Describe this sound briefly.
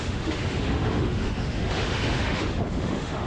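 Wind buffeting the microphone with a steady low rumble, over water rushing and splashing along the hull of a small wooden sailing boat under way in choppy water.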